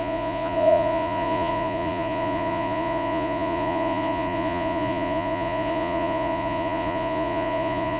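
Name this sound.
computer fan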